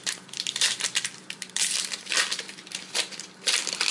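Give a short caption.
Foil trading-card pack wrapper being torn open and crinkled by hand.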